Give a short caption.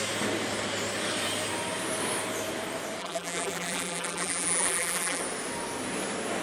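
Radio-controlled race trucks running laps.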